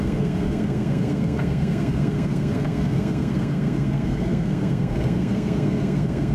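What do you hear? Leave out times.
Cabin noise inside a Boeing 737-800 taxiing, its CFM56 jet engines running at low taxi power.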